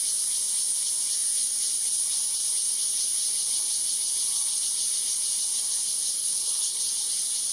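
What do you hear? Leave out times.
Steady, high-pitched chorus of insects.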